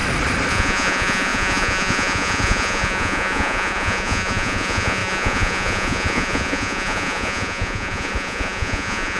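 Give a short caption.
Motorcycle cruising at steady road speed, heard from a helmet-mounted camera: a steady rush of wind and road noise over the engine.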